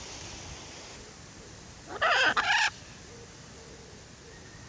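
Blue-and-yellow macaw giving a single loud squawk, in two quick parts, about two seconds in.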